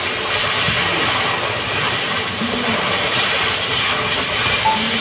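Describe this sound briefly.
Oxy-fuel gas cutting torch hissing steadily as its flame and oxygen jet cut through a steel plate.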